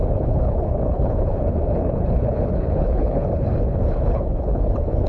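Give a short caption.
Cessna 172's engine and propeller running steadily with wind rushing over an outside-mounted camera, as the plane comes in over the runway to land.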